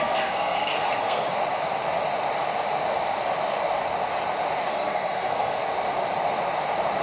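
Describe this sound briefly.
Delhi Metro Magenta Line train running at speed through an underground tunnel, heard from inside the carriage as a steady, even rushing rumble.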